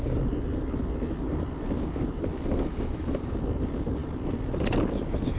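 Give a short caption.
Wind noise on a GoPro Hero 9's microphone on a moving road bike: a steady low rumble.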